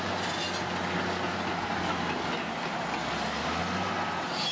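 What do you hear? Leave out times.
Caterpillar D8T bulldozer working up close: its C15 diesel engine runs steadily under load, its note shifting a few times, over the clatter of its steel tracks and rock being pushed by the blade.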